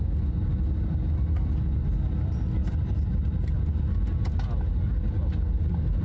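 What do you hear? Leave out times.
Jet airliner heard from a window seat inside the cabin while it taxis.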